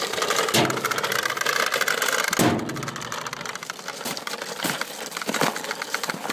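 Toy push lawnmower clattering with a fast run of small clicks as it is rolled over wet asphalt, with two sharper knocks about a half and two and a half seconds in.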